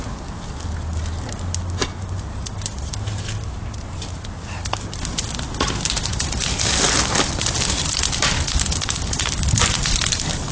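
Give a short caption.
Wood fire of damp apple wood crackling.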